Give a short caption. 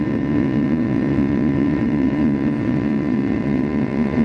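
Steady cabin drone of a Boeing 737-800's turbofan engines in flight, heard inside the cabin: a low hum with several steady tones over a rushing noise.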